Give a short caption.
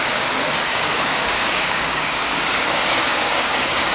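G gauge model train running on the layout track: a steady rolling hiss of wheels and motor with a faint high whine, and no clear rhythm.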